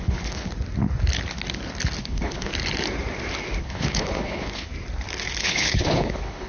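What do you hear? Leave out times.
Snow being pushed and swept off a car with a snow brush: irregular crunching and scraping strokes.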